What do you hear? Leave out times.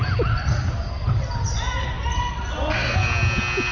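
Basketball dribbling and players' and spectators' voices echoing in a large gym.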